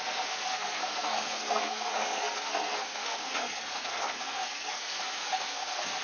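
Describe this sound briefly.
Heavy thunderstorm rain pouring down steadily, a dense even hiss of a downpour, with a steady hum running underneath.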